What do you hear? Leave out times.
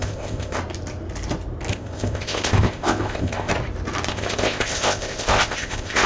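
Trading-card pack wrappers being crinkled and torn open.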